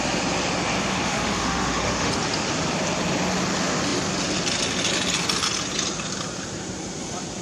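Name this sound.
road traffic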